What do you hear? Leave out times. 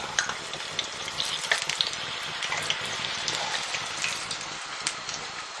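Lokma dough balls deep-frying in hot oil in a frying pan: a steady sizzle with frequent small crackles and pops.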